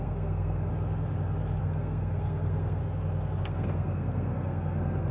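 Semi truck's diesel engine running at low speed, a steady low drone heard from inside the cab.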